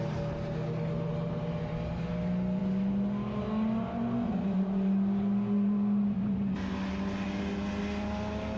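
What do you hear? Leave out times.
Engine note of the Lamborghini SC63 race car's twin-turbo V8 running close behind a moving minivan, mixed with the van's own running.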